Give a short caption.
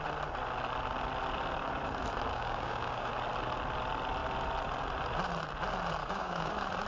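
Racing go-kart engine running at speed around a track.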